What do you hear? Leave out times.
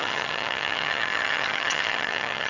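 City traffic noise: a steady hum of road vehicles.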